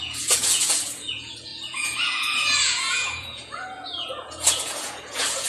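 Wet laundry being lifted out of a plastic tub and wrung by hand, with water splashing and dripping back into the basin in a few short sharp splashes. Chickens cluck in the background.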